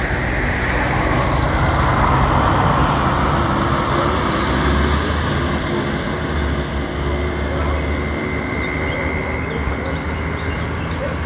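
Road traffic over a steady low rumble: a car passing swells and fades about one and a half to four and a half seconds in.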